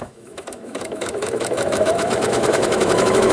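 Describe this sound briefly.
Electric sewing machine stitching through half-square-triangle foundation paper and fabric with a short stitch length.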